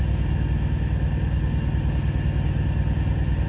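Semi truck's diesel engine idling, a steady low rumble heard inside the sleeper cab.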